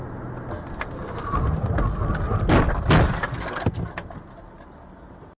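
Dashcam recording of a car crash: road noise, then a collision with a heavy rumble and a run of cracks and bangs, the two loudest close together about two and a half seconds in. Rattling follows, and the sound cuts off suddenly near the end.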